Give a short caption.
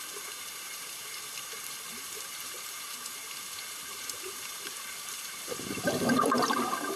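A scuba diver breathing through a regulator underwater.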